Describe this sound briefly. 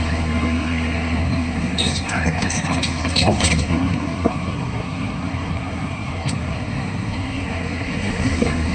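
Hyundai 215 crawler excavator's diesel engine running steadily under load while its bucket pushes through brush, with branches snapping and cracking now and then.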